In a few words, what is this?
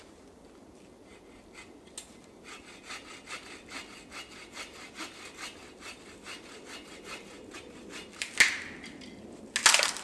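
wood sawing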